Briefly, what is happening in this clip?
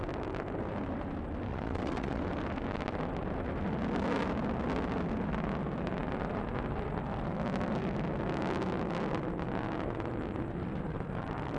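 Delta II rocket climbing under its main engine and solid boosters: a steady, dense rumble of exhaust noise with a rough crackle running through it.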